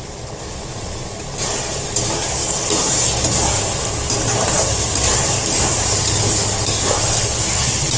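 Potatoes and chickpeas sizzling in spiced masala in a kadhai while a metal spatula stirs and turns them, with sharp clicks and scrapes of the spatula against the pan. The sizzle grows louder about one and a half seconds in as the stirring starts.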